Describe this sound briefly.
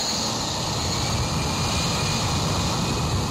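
Cessna Citation X business jet's twin Rolls-Royce AE 3007 turbofans whining and spooling up for takeoff.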